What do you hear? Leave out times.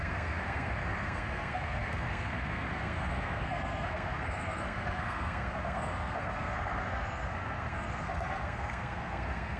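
Steady outdoor traffic noise, a continuous low rumble and hiss.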